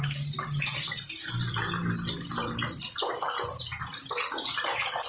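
Chicken drumsticks sizzling and spitting in hot frying oil in a pan, with light clicks of metal tongs as the fried pieces are lifted out.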